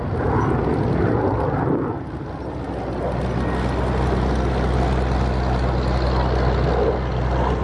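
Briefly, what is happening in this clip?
Loud, continuous jet noise from an F-16 Fighting Falcon fighter flying overhead during its display.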